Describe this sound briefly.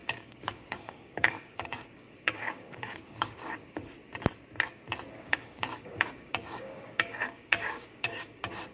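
A steel ladle scraping and tapping against a black iron kadai as urad dal is stirred while it dry-roasts, with no oil.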